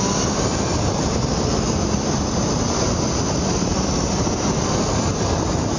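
A motorcycle under way, heard from a camera mounted on the bike: a steady rush of wind over the microphone with the engine running underneath.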